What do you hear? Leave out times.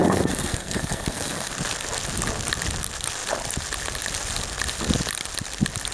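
Footsteps crunching in fresh snow, many small crisp crackles.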